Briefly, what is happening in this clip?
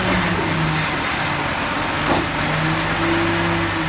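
Mack front-loader garbage truck lifting and emptying a steel dumpster.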